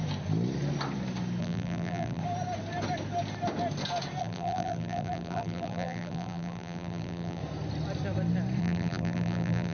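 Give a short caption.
Men's voices talking over the steady running of a vehicle engine.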